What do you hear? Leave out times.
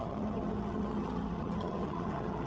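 Nissan Skyline R34 drift car heard from inside the cabin: the engine revs hard and is held high for long stretches while the tyres skid and squeal, its pitch dropping and climbing again several times between slides.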